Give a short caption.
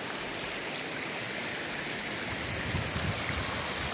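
Shallow mountain stream running over rocks: a steady, even rush of water.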